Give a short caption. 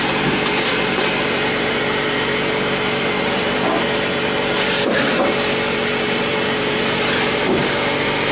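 Small USB desk fan running off a power bank: a steady motor hum with an airy hiss, and a few light handling knocks.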